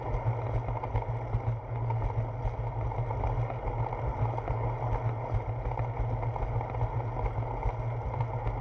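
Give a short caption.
Steady wind buffeting and road rumble picked up by a handlebar-mounted GoPro Hero 4 on a moving bicycle, a loud, unbroken low rumble.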